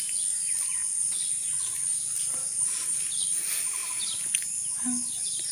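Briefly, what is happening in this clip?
Outdoor ambience of insects keeping up a steady high-pitched trill.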